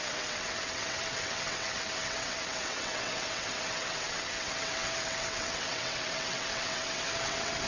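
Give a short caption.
Radio-controlled Spitfire model aircraft in flight: its motor and propeller give a steady tone that drifts slightly up and down in pitch, under heavy wind rush on a microphone mounted on the wing.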